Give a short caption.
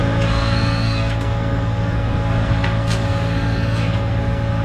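Bobcat T66 compact track loader's diesel engine running steadily as it works.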